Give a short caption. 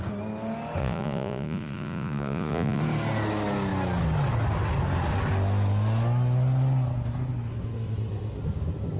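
Rivet Nissan rally buggy engine accelerating hard up through the gears, the revs climbing and dropping back with each upshift.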